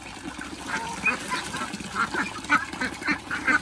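Flock of white domestic ducks quacking, many short calls overlapping and coming thicker from about a second in.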